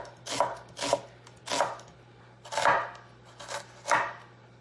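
Chef's knife slicing an onion on a wooden cutting board: about seven sharp knocks of the blade through the onion onto the board, unevenly spaced half a second to a second apart, ending about four seconds in.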